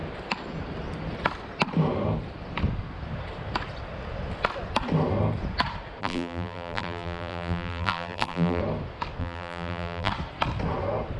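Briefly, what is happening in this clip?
Wooden beach-racket paddles hitting a small ball back and forth in a fast rally.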